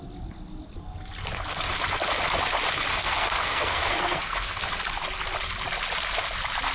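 Lake water lapping and trickling against a rocky shoreline: a dense, crackly hiss of small splashes that starts abruptly about a second in. Before that there is only a low rumble.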